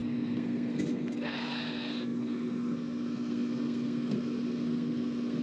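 Milwaukee cordless driver whirring briefly as it backs out burner-assembly screws, once at the very start and again for under a second about one and a half seconds in, over a steady machine hum from the running unit.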